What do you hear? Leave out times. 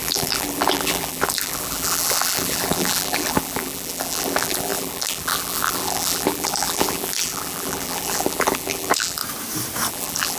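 Close-miked sounds of a man eating cotton candy: chewing and mouth noises, a continual run of sharp clicks with a couple of short rustling bursts in between.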